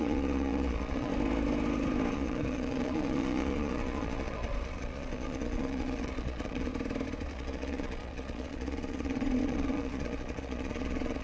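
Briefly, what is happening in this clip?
Dirt bike engine running under throttle while ridden across loose sand, its revs rising and falling repeatedly as the rider opens and eases off the throttle.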